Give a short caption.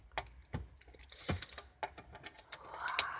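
Hard plastic clicking and tapping as a clear plastic model display case is handled and opened by hand.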